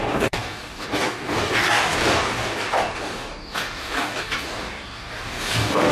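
Paintbrush bristles swishing over a speaker's panel, a few rasping strokes, then after a brief dropout more scraping and sliding handling noises, the loudest near the end.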